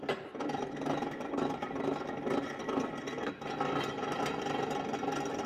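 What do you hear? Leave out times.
Dake 1-1/2 B arbor press being worked by spinning its handwheel, its gearing running with a steady mechanical whir and rattle.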